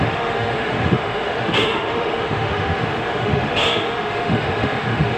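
Steady, loud machinery noise with short hisses about two seconds apart, near the start and about halfway through.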